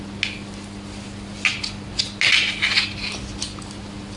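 Metal knitting needles clicking lightly and irregularly as stitches are worked, a handful of sharp small clicks with a short cluster about halfway through.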